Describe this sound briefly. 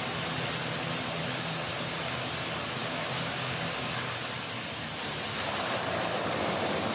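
ATR 72 twin-turboprop engines running close by, a loud steady engine and propeller noise.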